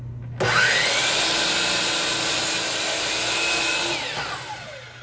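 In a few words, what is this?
miter saw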